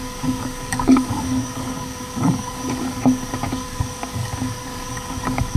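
Scattered metallic clicks and knocks of a wrench working the 16 mm bolt out of a starter motor, irregularly spaced, over a steady low hum.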